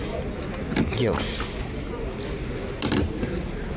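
Electrically operated charging-port flap on an Audi e-tron GT's front wing being opened: a short motor whir, then a sharp click about three seconds in.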